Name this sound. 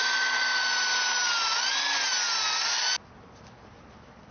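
drill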